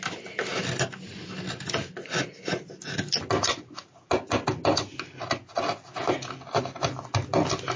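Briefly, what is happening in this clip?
Hand chisel and gouge cutting into a carved wood panel: a run of short scraping cuts and clicks as the steel edge shears chips out.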